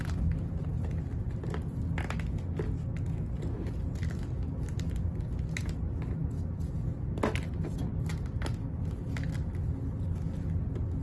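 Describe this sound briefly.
Fingers crushing and crumbling dyed, dried chalk blocks, with about eight sharp snaps as pieces break, scattered over a faint steady crumbling.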